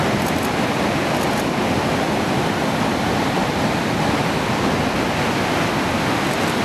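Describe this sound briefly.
Ocean surf breaking and washing onto the beach: a steady, continuous rush of white water with no pauses.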